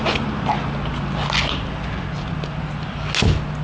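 A too-small nitrile glove being stretched and worked onto a hand: scattered rubbery crackles and clicks, with one sharp snap about three and a half seconds in, over a low steady hum.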